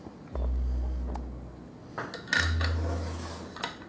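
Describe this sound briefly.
Small metal fittings and the metal clamp rod of a wooden ham stand being handled during assembly: several light, scattered metallic clinks and taps, over a low hum that comes and goes.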